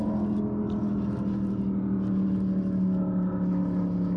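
Boat motor running with a steady hum that slowly drops a little in pitch, while a baitcasting reel is cranked in against a hooked fish, adding short scratchy ticks.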